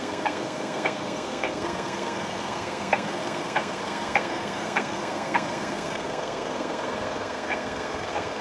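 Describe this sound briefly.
RIECAT DTF inkjet printer printing.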